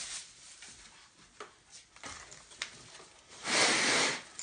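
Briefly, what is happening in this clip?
Handling of an IWI Tavor rifle as it is carried and laid on a table: light clicks and knocks.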